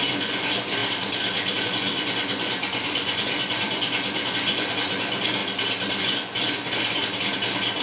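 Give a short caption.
LS-swapped 1966 Canso's V8 idling steadily through its dual exhaust.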